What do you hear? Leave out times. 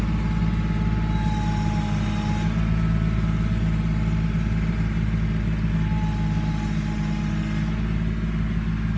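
Compact tractor engine running steadily as the tractor drives away along a dirt track, fading slightly.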